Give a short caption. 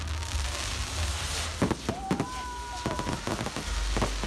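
Aerial fireworks bursting.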